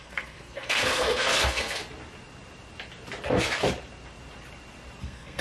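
Handling noises while unpacking. Packaging rustles about a second in, a sharp knock comes about three and a half seconds in and is the loudest sound, and a few light clicks follow near the end as a phone is set into the tripod's phone clamp.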